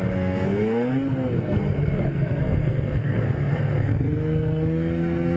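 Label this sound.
snowmobile engine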